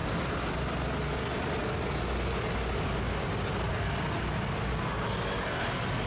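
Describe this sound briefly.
Street traffic: motorbikes and cars passing close by, a steady mix of engine rumble and tyre noise on asphalt.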